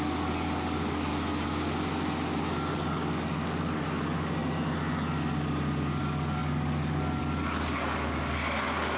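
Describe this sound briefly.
Caterpillar 375L hydraulic excavator's diesel engine running steadily at working speed while it digs and loads.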